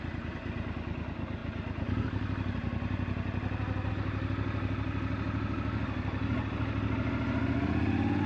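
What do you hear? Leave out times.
Scrambler motorcycle engine running under way.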